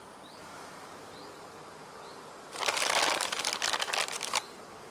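A hand rummaging in a plastic bag of hard carp boilies, the bag crinkling and rustling for about two seconds from about two and a half seconds in.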